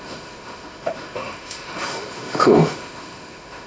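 Small clicks and taps of metal needle-nose pliers working a guitar's switch and handling the wooden body, with a short louder sound about two and a half seconds in.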